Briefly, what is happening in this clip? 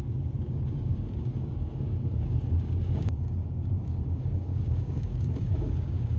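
Steady low rumble of a Dacia Duster driving on a wet road, heard from inside the cabin: engine and tyre noise.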